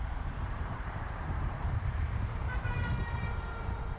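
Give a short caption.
Wind buffeting the microphone while riding.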